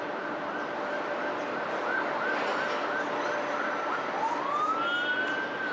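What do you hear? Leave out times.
Emergency vehicle siren sounding in a fast yelp.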